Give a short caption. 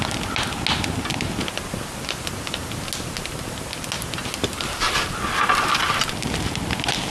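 Wood campfire crackling and popping in quick irregular snaps.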